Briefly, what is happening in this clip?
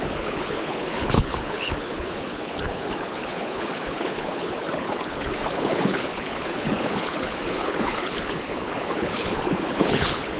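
Fast, shallow river current rushing over rocks in a riffle: a steady rush of water, with a few brief sharper knocks now and then.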